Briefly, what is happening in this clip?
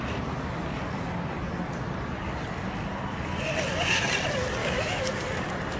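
Radio-controlled scale crawler with a Land Rover Defender body creeping slowly over leaf litter and grass: a steady low hum from its electric motor and geartrain, with small scattered crackles from the tyres on dry leaves.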